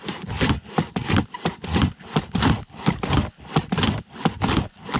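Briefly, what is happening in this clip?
Silky Katana Boy 650 folding handsaw cutting through a tree trunk.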